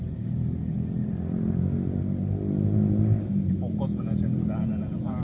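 A low, steady engine-like hum that swells around the middle, with voices talking quietly near the end.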